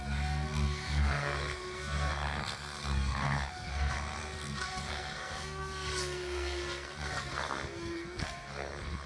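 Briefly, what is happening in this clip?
Radio-controlled model helicopter flying overhead. Its rotor and motor sound swells and fades, and its whine slides up and down in pitch as it manoeuvres.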